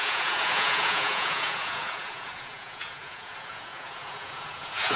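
Water sizzling in a hot metal pan on a gas stove around lumps of jaggery: a hiss that fades over the first three seconds and settles to a faint steady hiss, with a short louder rush of hiss near the end.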